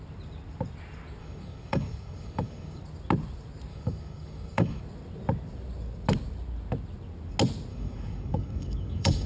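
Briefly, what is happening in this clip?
Adze blade chopping into the side of a log being hollowed into a dugout canoe.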